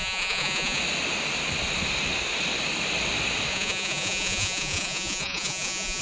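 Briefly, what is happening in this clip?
Pressure washer running, its water jet spraying with a steady hiss over a low machine hum.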